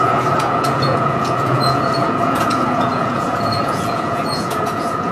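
Melbourne tram running along the street, heard from inside the car: a steady rumble of wheels on rails with a steady high-pitched whine and scattered light clicks and rattles.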